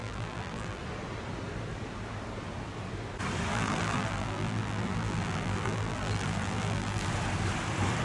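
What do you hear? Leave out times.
Steady rushing noise of a river in flood, swollen by rain and melting snow.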